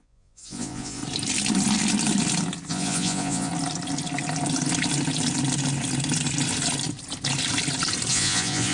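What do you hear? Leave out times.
Waterfall pouring.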